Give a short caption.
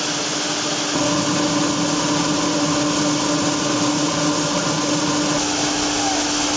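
Farm grain-handling machinery running with a steady hum under the hiss of barley grain pouring.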